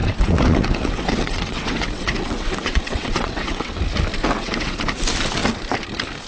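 Orbea Rise electric mountain bike riding down a rocky trail: tyres crunching over loose stones and rock steps, with a dense run of knocks and rattles as the bike jolts over them.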